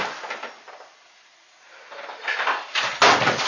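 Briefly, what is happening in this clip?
Laptop and papers being handled on a table: rustling and light bumps in two short bouts.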